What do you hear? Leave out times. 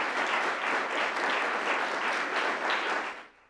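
Lecture-hall audience applauding.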